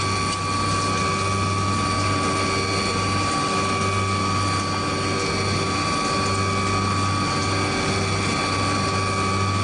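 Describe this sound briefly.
CNC machining center cutting metal with an indexable end mill: a continuous high-pitched cutting tone over a low spindle hum, pulsing in a regular rhythm as the inserts work through the block.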